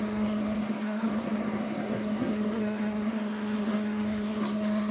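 Steady machine hum from an idling CNC plasma cutting setup as the ArcDroid torch moves into position before piercing, with a few faint clicks in the second half; the cutting arc has not yet started.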